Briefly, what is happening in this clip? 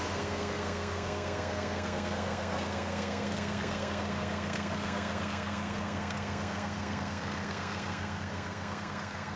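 John Deere 6030's turbocharged six-cylinder diesel running steadily under load while pulling a moldboard plow through the soil.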